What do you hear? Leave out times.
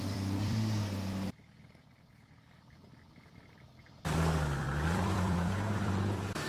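Engines of off-road 4x4 SUVs working under load as they crawl through ruts, mud and water, the engine note rising and falling. The sound changes abruptly several times as one clip cuts to the next, each with a different vehicle.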